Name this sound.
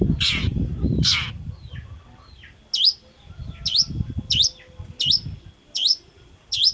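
bird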